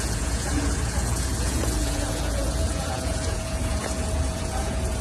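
Crowd of onlookers talking indistinctly over a steady rushing background noise with a low rumble and a faint steady hum.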